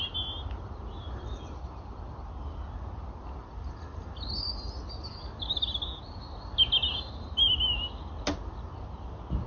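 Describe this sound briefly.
Small birds chirping and singing in short repeated phrases throughout, over a steady low rumble.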